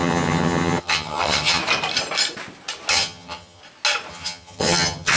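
An engine idles steadily and cuts off suddenly about half a second in. Then come a series of irregular sharp metallic clanks and clicks: steel parts of a portable sawmill's bed and log clamps being handled as a log is set for cutting.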